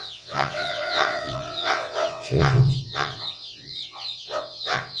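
Domestic chickens clucking in a run of short calls, with one longer drawn-out call in the first half.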